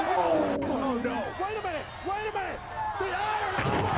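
Excited wrestling TV commentary over crowd noise, with a sharp crash near the end as a wrestler slams onto the ringside announce table.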